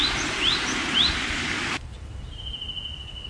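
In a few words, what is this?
water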